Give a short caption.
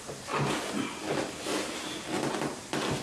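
Motorcycle seat being shifted and pressed into its locators.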